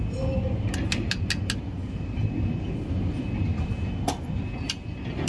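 Steady low rumble of heavy machinery running, with sharp clicks from truck wiring connectors being handled: a quick run of four about a second in and a few single ones near the end.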